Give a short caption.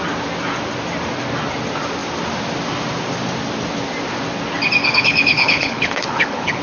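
A bird calling.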